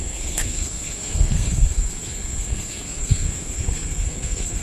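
Steady high-pitched insect drone from the forest, held at one pitch throughout, over low rumbling noise, with a faint click or two near the start.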